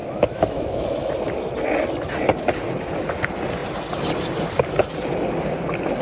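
Skateboard wheels rolling on a concrete path, a steady rumble broken by a few sharp clicks.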